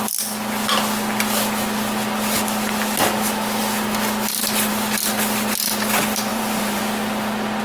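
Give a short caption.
Oil-filter cap wrench and ratchet clicking and knocking against the canister of a Subaru FA engine's oil filter as it is worked loose: a dozen or so sharp, irregular clicks and clunks, grouped in short clusters. A steady low hum runs underneath.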